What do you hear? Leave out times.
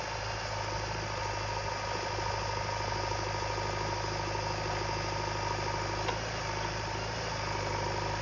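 Diesel engines of a JCB 3DX backhoe loader and a Mahindra tractor running steadily while the backhoe works.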